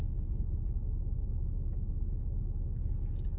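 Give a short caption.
A person chewing sushi, with scattered small clicks of wooden chopsticks and food packaging, over a steady low rumble inside a car.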